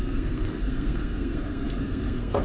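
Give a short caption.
Thai omelette sizzling as it fries in a nonstick frying pan, with scattered clicks and scrapes of a metal spatula against the pan.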